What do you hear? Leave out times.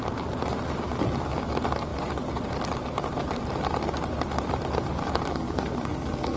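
Steady rain falling, a dense hiss full of fine drop ticks.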